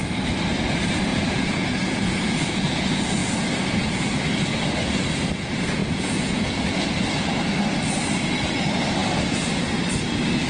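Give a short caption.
Loaded timber freight train, flat wagons stacked with logs, rolling past on steel wheels: a steady loud rumble and clatter with a high ringing squeal from the wheels.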